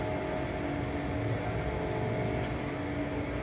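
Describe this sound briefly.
A steady mechanical hum: a machine or motor running at an even pitch with several held tones over a low rumble, unchanging throughout.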